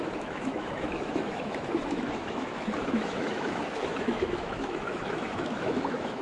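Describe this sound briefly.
Fast, shallow river riffle rushing steadily over rocks: a continuous wash of water noise that flickers but never lets up.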